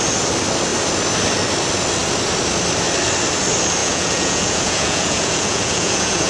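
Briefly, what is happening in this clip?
Steady rushing noise like a hiss, even and unbroken, brightest high up, with no separate knocks or tones.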